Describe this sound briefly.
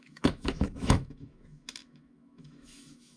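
Sharp clicks and light taps of small hard parts being handled as a carbon-fibre bottom plate is fitted onto an RC helicopter's frame with a hex driver in hand.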